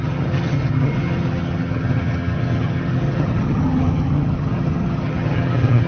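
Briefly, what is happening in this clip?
Snowmobile engine running steadily at travelling speed while pulling a sled along a trail.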